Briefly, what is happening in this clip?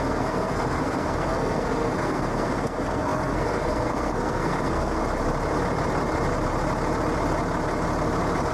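Deutz-Fahr tractor's diesel engine idling steadily.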